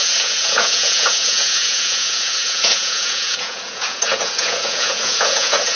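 Diced potatoes and tomatoes sizzling in mustard oil in a metal kadai, with the scrape and clack of a spatula stirring them. The tomatoes are being fried down with the potatoes until soft. The sizzle drops briefly a little past the middle.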